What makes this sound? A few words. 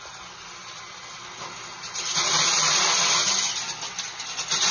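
corn sheller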